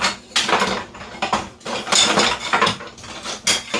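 Rummaging through a kitchen utensil drawer: utensils clatter and rattle against each other in an irregular run of knocks as a spatula is picked out.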